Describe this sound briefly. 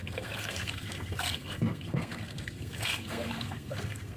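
A floating gill net being hauled in by hand over the side of a wooden outrigger fishing boat: water dripping and trickling off the net.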